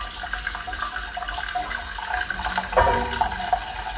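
Hot milk pouring steadily from a glass measuring jug into a stainless steel saucepan of roux, with a short knock about three seconds in.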